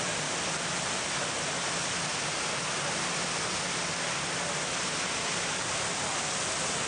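Fountain water jets splashing steadily into the basin: a constant, even rush of falling water.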